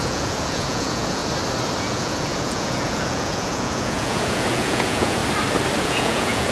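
Steady outdoor background noise, an even rush with no distinct events, changing in tone about three and a half seconds in.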